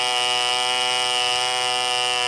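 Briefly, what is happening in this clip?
An ED Bee 1cc model diesel engine from about 1956 catches and runs at high speed, driving its propeller with a steady, high-pitched buzz.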